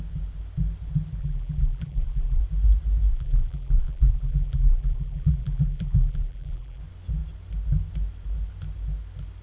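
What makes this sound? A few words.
button pad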